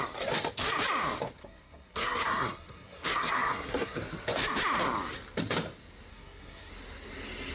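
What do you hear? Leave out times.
A run of short, sharp knocks and clatters, many of them in quick succession, in an auto repair shop.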